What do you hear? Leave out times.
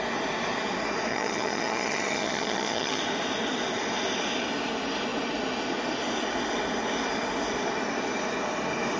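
Handheld gas torch burning steadily into a crucible of molten sterling silver, an even, unbroken rushing noise.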